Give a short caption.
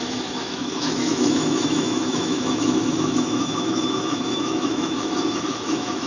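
Tormek T-4 wet sharpening machine running steadily, its water-cooled grindstone grinding a knife's bevel held in a jig, with the motor's hum and the wet hiss of steel on stone.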